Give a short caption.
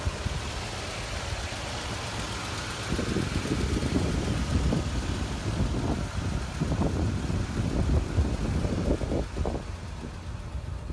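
1977 Lincoln Mark V's V8 engine idling steadily, heard with the hood open.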